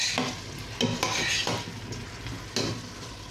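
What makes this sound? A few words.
frying food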